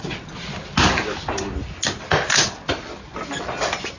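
A handful of sharp clicks and knocks as the AR-15 rifle is handled on the wooden bench. The loudest come about a second in and about two and a half seconds in.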